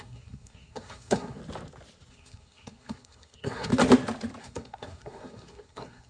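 Knocks and thuds of high-heeled footsteps and movement on a hollow wooden pallet stage, with a louder clatter about three and a half seconds in. Small birds chirp faintly in the background.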